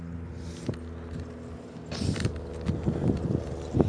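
A car engine running steadily, a low hum with a fixed pitch. From about two seconds in, footsteps and rubbing on the phone's microphone join it.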